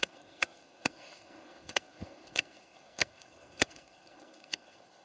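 Hand pruning shears snipping western thuja twigs: a series of sharp, irregular clicks, about ten cuts, some in quick pairs.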